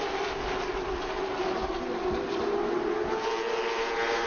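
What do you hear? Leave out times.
A pack of NASCAR late model stock cars running at racing speed, their V8 engines making a loud, steady drone whose pitch wavers slightly.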